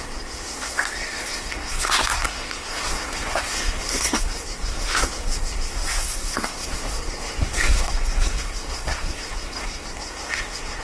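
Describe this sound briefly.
A steady, high-pitched chorus of insects chirring in dry scrub, with footsteps and scattered sharp clicks and crunches of a hiker walking on a stony trail.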